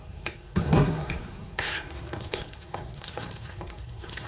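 A thump about a second in as a metal water bottle is set down on the counter, then a spoon stirring thick, wet oat mixture in a plastic tub, with small clicks and scrapes against the tub.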